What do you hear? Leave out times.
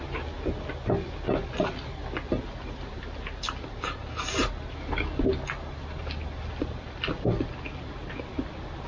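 Mouth sounds of someone eating by hand.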